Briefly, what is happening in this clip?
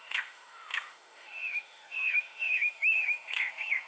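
European stonechat calling: short rising whistled notes mixed with sharp, stone-like clicking 'tak' notes.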